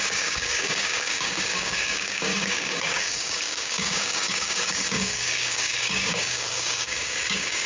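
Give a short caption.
Bratwurst sausages sizzling as they brown in a little avocado oil, with scattered clicks of a utensil stirring and turning them.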